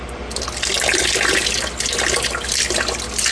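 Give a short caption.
Muriatic acid pouring from a gallon jug into a plastic barrel of churning liquid.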